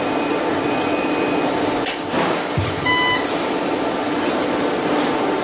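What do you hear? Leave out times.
POWEST single-phase online UPS running with a steady fan noise.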